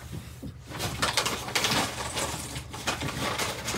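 Irregular rustling with many small clicks, starting about a second in: close handling noise of hands working at the computer's cables and ports.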